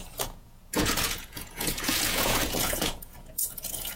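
Clear plastic bag around a bundle of wool fiber crinkling and rustling as it is handled, with a few sharp crackles; the rustling is most continuous through the middle.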